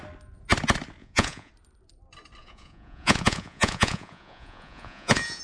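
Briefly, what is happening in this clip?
Semi-automatic pistol fired in quick strings at a practical shooting stage: about a dozen sharp shots, several in fast pairs.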